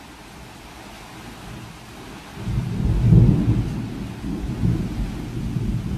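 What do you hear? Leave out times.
Heavy rain pouring steadily in a storm.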